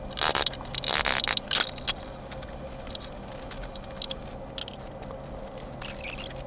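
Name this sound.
hand tools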